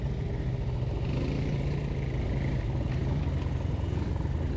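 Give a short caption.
ATV engine running loud and close, in a steady drone.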